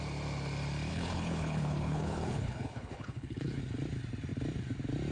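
Sport quad's engine running, revving up about a second in, then turning into a choppy, pulsing engine note with rising revs as the quad pulls away.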